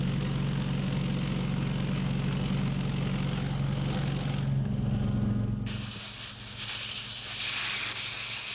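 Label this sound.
air blow gun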